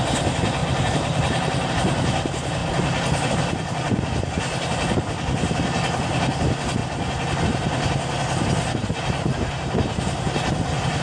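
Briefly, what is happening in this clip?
Passenger express train running at speed, heard from inside a carriage: a steady low rumble of wheels on the track with a continual light clatter, unbroken throughout.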